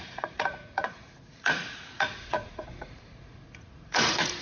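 Ratcheting wrench clicking and clanking on the nut of a wiper motor's crank arm, in irregular sharp metallic knocks, some ringing briefly, with a heavier cluster of knocks near the end as the nut fights the wrench.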